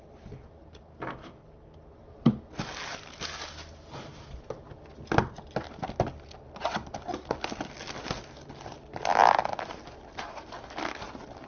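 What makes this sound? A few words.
card pack wrapper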